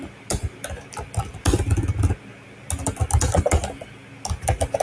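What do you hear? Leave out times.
Typing on a computer keyboard: several short bursts of quick keystrokes.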